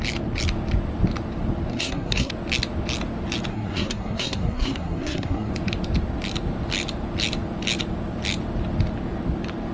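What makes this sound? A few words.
ratchet wrench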